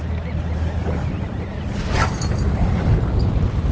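Tiller outboard motor running low and steady under wind and lapping waves, with one brief sharp sound about two seconds in.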